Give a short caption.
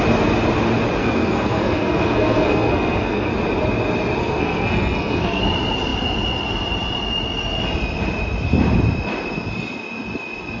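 New York City subway train running through the station, its wheels and running gear rumbling under a sustained high-pitched squeal that shifts pitch a few times.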